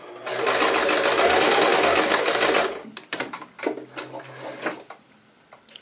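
Domestic sewing machine sewing a straight stitch, running steadily for about two seconds with a fast needle rhythm, then stopping. A few light clicks and rustles follow.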